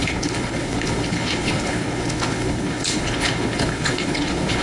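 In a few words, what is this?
clicks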